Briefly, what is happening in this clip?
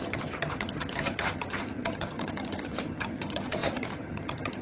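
Typing on a computer keyboard: a few single clicks.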